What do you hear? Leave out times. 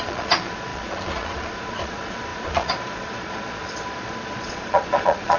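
Linear servo motor axis standing energised with a steady high whine, over scattered light clicks.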